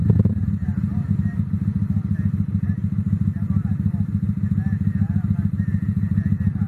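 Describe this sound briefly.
Street traffic at a city intersection: a steady low rumble of motorcycle and vehicle engines.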